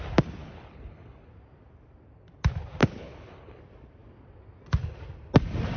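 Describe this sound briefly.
Aerial fireworks shells bursting one after another.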